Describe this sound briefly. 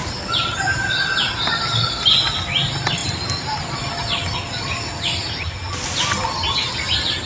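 Forest ambience.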